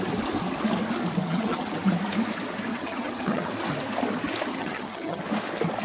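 Shallow creek running and trickling over stones, a steady rush of water.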